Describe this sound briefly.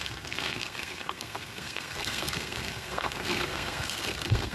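Coarse rock salt pouring from a bag into a plastic bucket.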